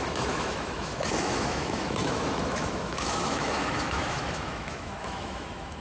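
Badminton rackets striking a shuttlecock in a doubles rally: four sharp hits about a second apart, echoing in a large hall, with no more hits after about three seconds in.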